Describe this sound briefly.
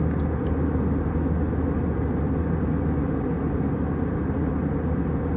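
Cabin noise inside an Airbus A319-132 heard from a window seat: its IAE V2500 turbofan engines and the airflow make a steady, deep rumble that does not change.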